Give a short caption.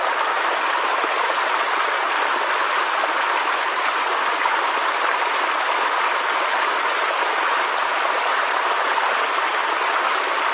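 Small forest stream splashing and cascading over rocks, a steady, even rush of water.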